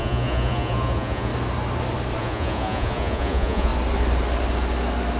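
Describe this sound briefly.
City street traffic under an elevated railway.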